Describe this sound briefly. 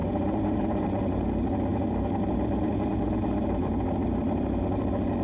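Air-cooled Honda four-cylinder racing motorcycle engine warming up at a steady, loud idle.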